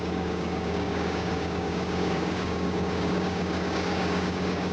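Motorboat engine running steadily with the boat underway, a constant even drone.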